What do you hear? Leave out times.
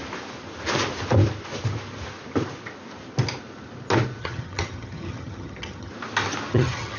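Soft knocks, clicks and rustles of someone handling and leaning on an old panelled wooden door, scattered through the stretch.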